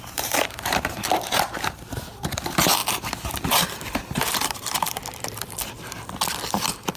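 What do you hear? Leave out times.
Glued-shut cardboard box of trading cards being torn open by hand: a string of short, irregular ripping and crackling sounds as the paperboard flaps tear.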